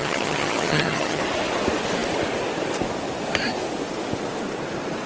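Steady rushing of flowing water, with a few light taps.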